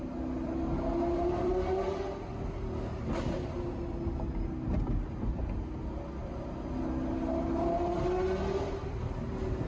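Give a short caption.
A car engine revving up and easing off several times as the car accelerates.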